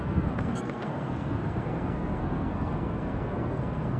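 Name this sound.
ambient noise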